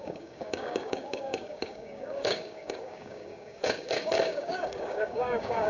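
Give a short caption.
Paintball marker shots.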